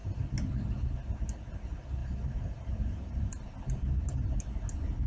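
Scattered clicks from a computer keyboard and mouse, a few at first and then a quicker run of about five in the second half, over a low steady background hum.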